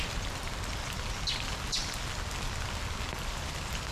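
Steady rain falling, with two short high bird chirps about half a second apart about one and a half seconds in.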